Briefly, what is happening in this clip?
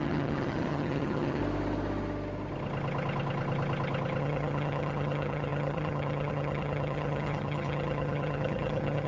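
Compact tractor diesel engine running as the tractor moves past, its pitch drifting a little up and down.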